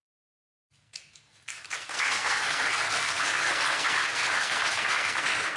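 Audience applauding. Scattered claps begin about half a second in and swell within a second or so into full, steady applause.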